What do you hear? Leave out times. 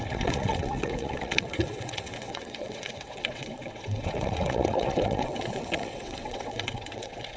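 Muffled underwater water noise heard from inside a camera's waterproof housing.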